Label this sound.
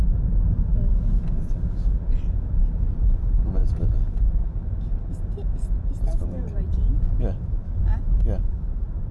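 car interior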